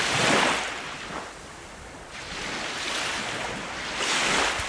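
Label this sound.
ocean waves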